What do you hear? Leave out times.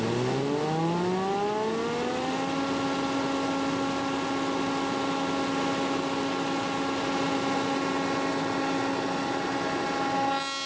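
Spindle shaper with a glue joint cutter starting up.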